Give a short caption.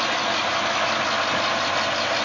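Milling machine cutting a port into an aluminium rotary engine rotor housing: a steady, loud machining whine and hiss that holds even throughout.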